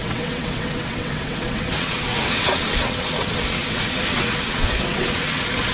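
Onion and tomato masala sizzling as it fries in a pan, with a wooden spatula stirring through it. The sizzle grows louder about two seconds in as the stirring starts.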